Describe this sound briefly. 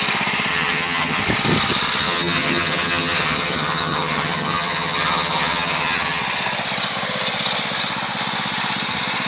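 Harbor Freight Predator 212 cc (6.5 hp) single-cylinder OHV engine running on a homemade mini chopper as it is ridden, steady throughout.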